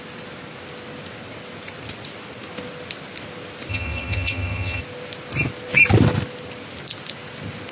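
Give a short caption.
Small birds (Eurasian bullfinches and tits) at a seed tray: scattered short fluttering wingbeats and scuffling among the seeds, some with brief high notes.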